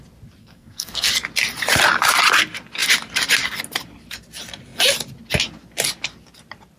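Crinkling and rustling of clear plastic budget-binder cash pouches and paper bills being handled, busiest between about a half and two and a half seconds in, then scattered softer crackles.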